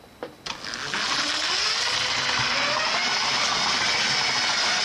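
A Lego train locomotive's small electric motor and gears whirring as it pulls away, after a short click about half a second in; the whine rises in pitch as the train picks up speed, then runs steadily.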